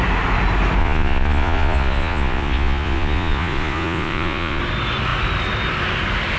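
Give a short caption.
Steady outdoor background noise: an even hiss over a low rumble.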